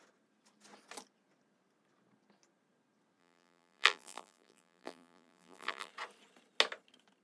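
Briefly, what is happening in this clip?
Clicks, knocks and rustles of handling a glass jar of warm glue.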